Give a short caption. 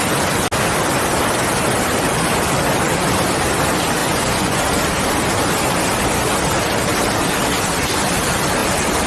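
Steady heavy rain: a loud, even hiss that never changes.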